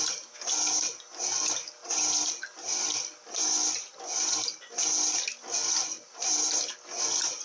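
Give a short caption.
Electrolux Turbo Limpeza 8 kg top-loading washing machine agitating a water-filled load of bedding.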